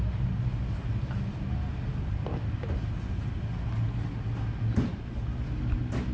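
A metal spatula scraping and clinking against a large steel wok a handful of times while coconut cream and fermented soybean paste are stirred, over a steady low rumble.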